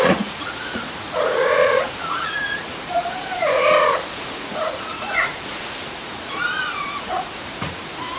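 A kitten meowing several times in short cries, the longest ones around two and four seconds in.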